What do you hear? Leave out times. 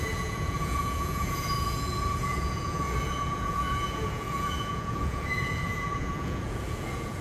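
New York City R142 subway car running through the tunnel, heard from inside the car: a steady rumble of wheels on rail.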